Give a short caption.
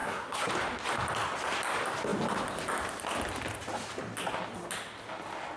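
Celluloid-type table tennis ball clicking off rubber bats and the tabletop in a fast doubles rally, a quick irregular run of sharp pocks.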